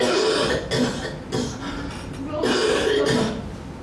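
A man sobbing and crying out in grief in harsh, broken bursts, the loudest just after the start and again about two and a half seconds in.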